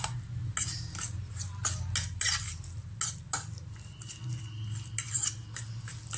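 A fork stirring shrimp and egg batter on a plate, clicking and scraping against the plate in quick, irregular strokes.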